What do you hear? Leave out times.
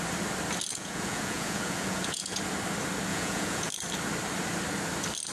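Ratchet wrench turning a small-block Chevy's crankshaft over slowly by hand through the exhaust stroke.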